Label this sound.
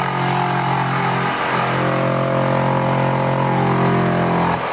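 electric drill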